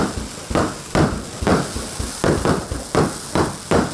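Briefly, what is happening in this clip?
Red Wire Dropbox Hero 150-shot fireworks cake firing a rapid run of shots and bursting shells.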